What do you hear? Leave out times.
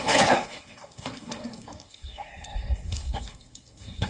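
Farmyard animals calling, chickens clucking among them.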